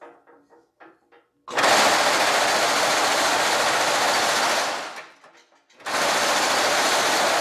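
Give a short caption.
Reciprocating hammer rapidly striking woven stainless steel mesh between its dies, raising the center section of a grille.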